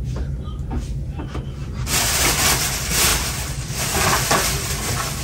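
Scratchy rustling that starts about one and a half seconds in and stops near the end, over a low steady hum.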